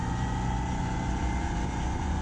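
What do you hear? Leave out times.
BMW R 1200 C motorcycle's boxer-twin engine running on the move.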